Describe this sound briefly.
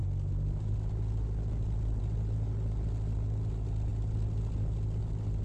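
Jabiru LSA-55 light aircraft's engine and propeller running at low taxi power, heard from inside the cockpit. The engine note steps up and down several times as the throttle is worked.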